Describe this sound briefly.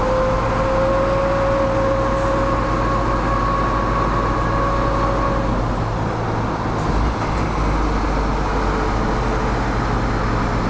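Cab noise of a MAN TGS 35.510 truck on the move.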